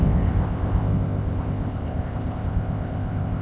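Heavy military vehicle's diesel engine running steadily with a low drone; about a second in, its note shifts lower and turns more pulsing.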